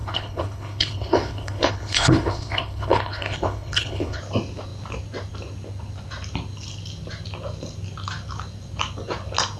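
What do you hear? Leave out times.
Close-up eating sounds: chewing and wet mouth smacks as rice and chicken curry are eaten by hand, with many short irregular clicks, and fingers mixing food on a metal plate.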